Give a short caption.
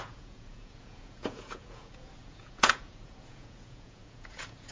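Small metal paint tin being unlatched and opened: a few sharp clicks and clacks of the metal clasp and lid.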